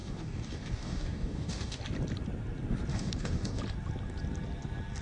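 Hooked pickerel splashing and thrashing at the water's surface beside a kayak: several short splashes over a steady rumble of wind on the microphone.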